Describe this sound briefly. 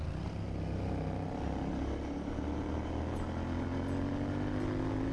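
Royal Enfield 650 parallel-twin motorcycle engine running under way.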